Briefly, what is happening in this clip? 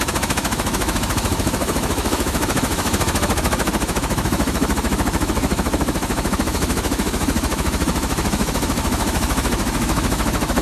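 Helicopter running close by with its rotor turning, a loud, rapid, steady chopping.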